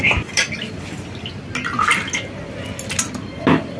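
Yardlong beans being sliced against an upright boti blade: irregular crisp clicks as each cut goes through, with one much louder sharp click near the end.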